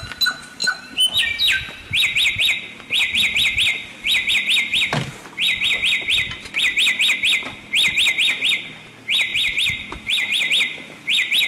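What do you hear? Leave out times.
A wild samyong songbird singing.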